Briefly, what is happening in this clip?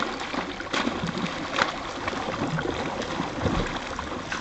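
A hooked catfish thrashing at the surface of a pond, splashing and churning the water in irregular bursts.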